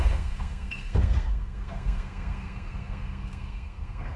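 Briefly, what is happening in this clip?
6050-series electric railcar at departure.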